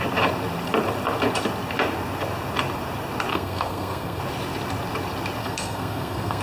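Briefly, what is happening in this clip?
Clicks, taps and knocks of plastic parts as a new air filter is handled and fitted into the air filter housing of a Briggs & Stratton mower engine. The handling noise comes in clusters.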